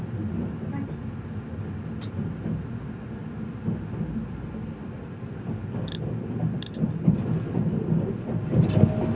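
Electric JR West train running at speed, heard inside the passenger car: a steady low rumble with scattered sharp clicks and rattles, and a faint steady tone that rises slightly near the end.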